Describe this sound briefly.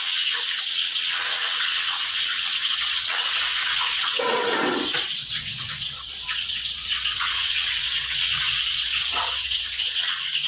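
Fish frying in hot oil in a wok: a steady, loud sizzle, with now and then the knock and scrape of a metal spatula against the wok as the fish is turned.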